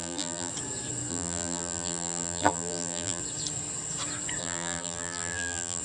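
Countryside ambience: a steady high-pitched insect drone with faint bird chirps, and a single sharp knock about two seconds in.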